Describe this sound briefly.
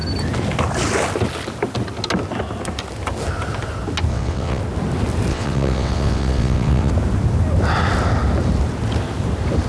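Boat's outboard motor running under way with wind and water noise.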